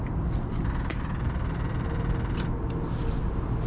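An RV generator control switch clicks once about a second in, over a steady low rumble; a faint steady hum follows as the Onan 6000 generator is primed before starting.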